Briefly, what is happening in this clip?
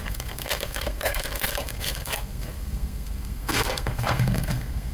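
Handling noise on a tabletop: a plastic player case and a power adapter with its cable picked up, turned over and set down, giving scattered sharp clicks and knocks with stretches of rustling.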